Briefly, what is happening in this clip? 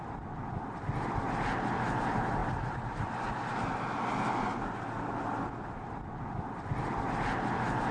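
BMW 440i coupe's turbocharged inline-six and tyres at road speed.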